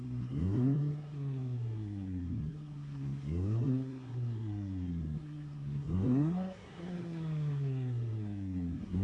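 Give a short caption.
Third-generation Nissan Frontier's 3.8-litre V6 through a Vibrant StreetPower muffler. It is cold-started: the starter cranks briefly, the engine catches and settles to a steady fast idle.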